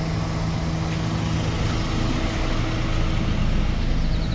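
A minibus engine idling with a steady low hum.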